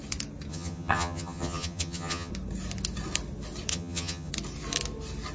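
Sesame seeds popping as they toast in a pan with a little oil: a continuous scatter of small, irregular ticks and crackles, several a second.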